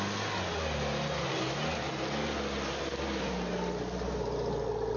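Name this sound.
off-road vehicle engine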